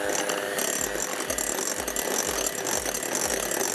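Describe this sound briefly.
Electric hand mixer running steadily, its twin beaters whisking egg-and-sugar cake batter in a glass bowl; it starts abruptly and holds a steady whirring rattle.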